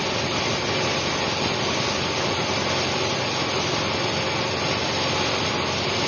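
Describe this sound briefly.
Log band sawmill running steadily, its motor and blade giving an unchanging machine drone at a constant level.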